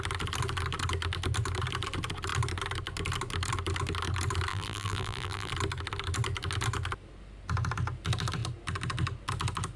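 Typing on a Logitech Pop Keys mechanical keyboard with TTC Brown tactile switches: a fast, continuous stream of key clicks for about seven seconds, a short pause, then several short bursts of keystrokes.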